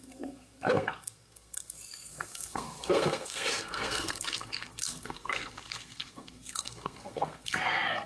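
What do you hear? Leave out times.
Close-miked eating sounds.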